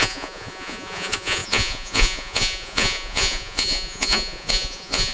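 A hammer driving a peg in to anchor a camping windscreen: a few light taps, then about ten steady strikes, roughly two or three a second, starting about one and a half seconds in. The later strikes carry a ringing note.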